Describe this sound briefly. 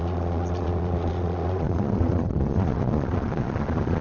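Dodge Ram SRT-10 pickup driving at road speed.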